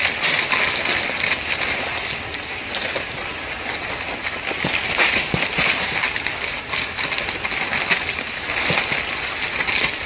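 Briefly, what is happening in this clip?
Black plastic nursery bag crinkling and rustling as soil is pushed in and pressed down by hand.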